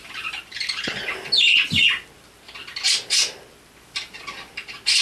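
A bird chirping in short, high calls that come in a few quick groups with pauses between.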